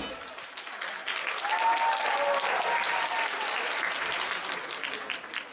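The dance track's last beat stops, then an audience claps and a voice calls out in a cheer, the applause fading out near the end.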